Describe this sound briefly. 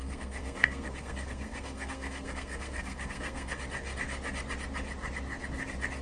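A silicone spatula scraping pressed powder makeup out of a compact: a continuous dry scratching.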